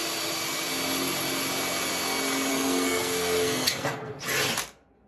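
Cordless drill boring a hole through the sheet-steel cover of an electrical panel, running steadily under load for about four seconds. Near the end there is a sharp click and a short last burst, then the drill stops with the hole done.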